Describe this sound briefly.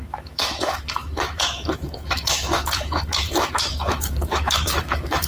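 Close-miked eating sounds of a person chewing barley dhido and chicken curry by hand: wet chewing and lip smacking.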